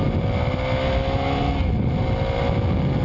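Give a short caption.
Suzuki SV650's 645 cc V-twin engine under way, with heavy wind and road noise on a camera mounted by the rear wheel.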